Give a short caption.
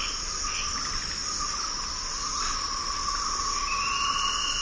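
Dense chorus of many insects stridulating in steady, high-pitched layers.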